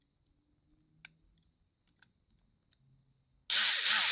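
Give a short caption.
Electric screwdriver driving small screws into a laptop chassis in two short runs.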